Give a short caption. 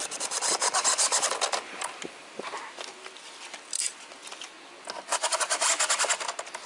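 Ryobi cordless drill driving screws through a hand rail's mounting bracket into an RV wall, in several short bursts of rapid clicking.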